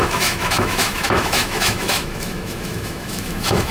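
Chef's knife chopping parsley on a wooden cutting board: a run of irregular knocks, pausing for about a second and a half past the middle, then starting again near the end.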